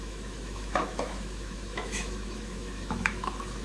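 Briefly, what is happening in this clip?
A steel ladle clinking and tapping against a pot and a plastic mold tray as thick mango ice-cream batter is ladled into the molds.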